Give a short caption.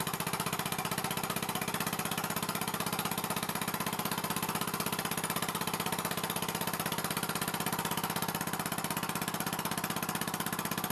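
Homemade air-powered engine, a weed whacker's two-stroke engine converted to run on compressed air at about 60 psi.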